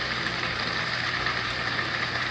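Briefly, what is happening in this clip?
Water trickling and splashing steadily from a small pump's outlet pipe into a miniature pond, over a low steady pump hum.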